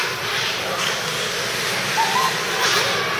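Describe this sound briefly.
Ice hockey game sounds in an indoor rink: skates scraping the ice, a few sharp clicks of sticks and puck, and faint distant shouting voices over a steady background noise.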